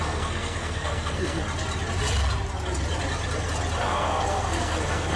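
V8 engine of an early-1970s Chrysler sedan idling, a steady low rumble from the exhaust, with people talking in the background.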